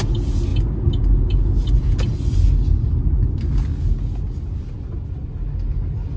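Car cabin noise while driving: a steady low rumble of road and engine, with a couple of sharp clicks near the start.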